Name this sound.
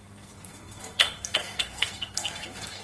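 drill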